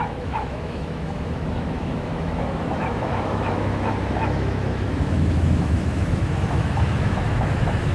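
Pickup truck engines running at low speed in a slow line of traffic, the rumble growing louder about four and a half seconds in as one pulls up close. A dog barks twice at the start and several more times about two and a half seconds in.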